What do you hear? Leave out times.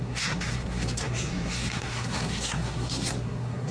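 Pages of a picture book being turned by hand: a few faint paper rustles and swishes.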